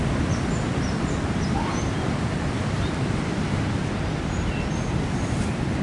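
Steady low rush of ocean surf and wind, with a few faint, short bird chirps scattered through it.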